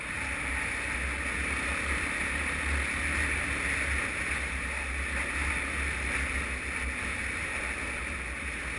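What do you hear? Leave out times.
Suzuki DR-Z single-cylinder four-stroke motorcycle riding on the road, its engine rumble mixed with wind rushing over a helmet-mounted camera.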